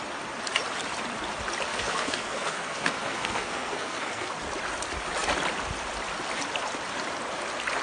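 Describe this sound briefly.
Shallow river running over a stony bed: a steady rush of water, with a few brief sharp clicks and short swells in level.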